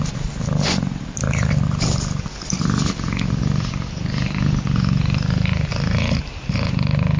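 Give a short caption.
A cat purring steadily, close to the microphone.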